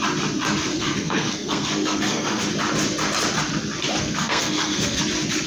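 Scissors cutting a sheet of brown paper, a run of short snips at about two a second with paper rustling.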